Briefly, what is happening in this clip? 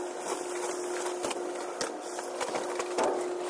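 Extendable roller conveyor running in a trailer: a steady droning tone that cuts out briefly at regular intervals, over continuous rattling and knocks of cardboard boxes moving along the rollers and being handled.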